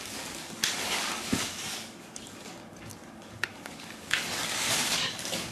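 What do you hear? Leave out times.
Handling noise of a smartphone being turned over and pressed in gloved hands: rustling and rubbing in two longer stretches, with several sharp plastic clicks and taps.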